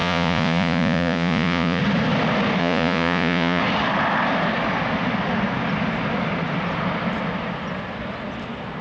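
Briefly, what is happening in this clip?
Cessna Citation S/II business jet landing, its twin Pratt & Whitney JT15D turbofans whining on approach, with high tones falling in pitch as it passes.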